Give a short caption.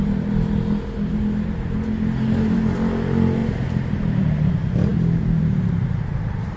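An engine running steadily.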